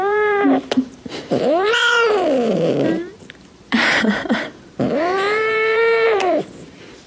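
Scottish Fold cat meowing: four long, drawn-out meows, each rising and then falling in pitch, with a short breathy noise between the second and third.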